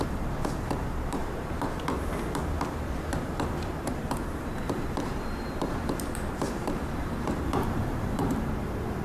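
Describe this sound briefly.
Office work sounds: irregular taps and clicks of a computer keyboard being typed on, and a pen writing on paper, over a low steady background hum.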